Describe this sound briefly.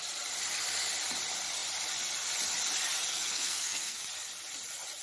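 Ginger, chilli and tomato paste hitting hot oil and frying potato cubes in a kadai, setting off a loud, steady sizzle that starts suddenly.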